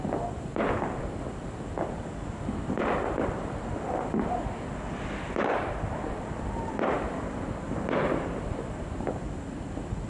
Lander Close, Old Hall - New Year's Fireworks
Fireworks on New Year's eve, and day, 2009 and 2010.